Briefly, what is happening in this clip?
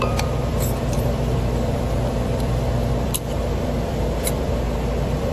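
Steady hum of a wire-coiling machine running in a workshop, with a few sharp metallic clicks and knocks scattered through it.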